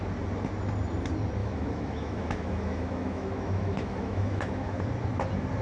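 About six sharp clicks or taps at uneven intervals, over a steady low hum.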